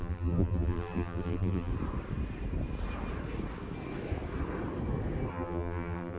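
Jet airliner's engines during takeoff and climb-out: a loud, steady rumble with a faint thin whine above it.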